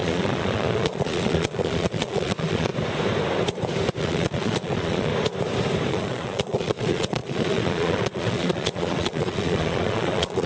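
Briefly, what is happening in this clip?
Aerial fireworks: a few separate launches and bangs.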